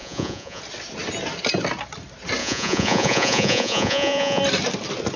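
Voices of other people in a busy store mixed with the light clatter of plastic household items being handled in a bin; louder and busier from about halfway in, with one drawn-out pitched voice or note near the end.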